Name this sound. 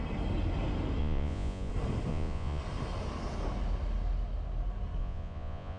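diesel train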